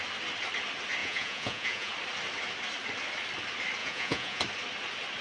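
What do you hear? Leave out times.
Plastic fish bag crinkling and a rubber band being worked off its neck, with a handful of sharp clicks.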